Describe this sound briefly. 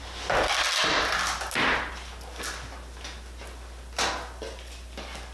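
Toys and books being handled by a baby and an adult on a play mat.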